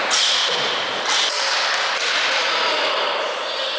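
Aggressive inline skate landing on and grinding along a metal skate park rail: a loud, continuous scraping hiss that begins abruptly, brightest in the first second and a half.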